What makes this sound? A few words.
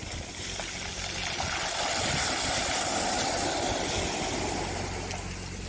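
sea waves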